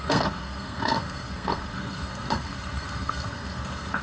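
Spatula stirring chopped garlic sautéing in oil in a nonstick frying pan. Short scraping strokes against the pan come about once a second, the first the loudest, over a low steady background.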